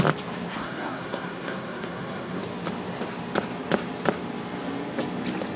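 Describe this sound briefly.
Mostly quiet, with a few scattered light taps and small splashes from a toddler's hands and toys in the shallow water of an inflatable pool.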